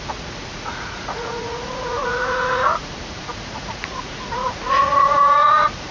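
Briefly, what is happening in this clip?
Domestic hens calling in their coop.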